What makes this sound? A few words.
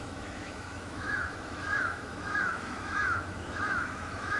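bird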